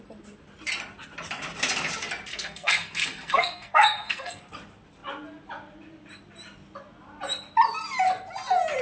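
Siberian husky whining and yipping in short, loud calls with a few barks, ending in falling whines: separation distress after her people have gone away from her.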